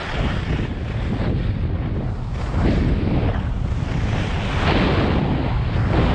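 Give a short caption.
Wind buffeting the microphone of an action camera on a skier going down a piste, a steady low rumble.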